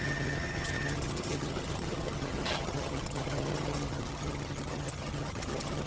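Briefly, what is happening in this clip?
Fire engine driving on a response, its diesel engine and road noise heard loud and steady from inside the cab.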